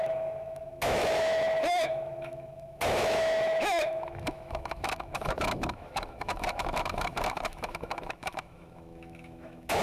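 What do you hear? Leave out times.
A competitor's firearm shooting at close range: loud, clipped shots, each with a short echo.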